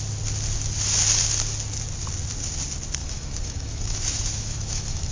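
Straw bedding rustling in a few soft, hissy swells as a small dog shifts and sniffs about in it.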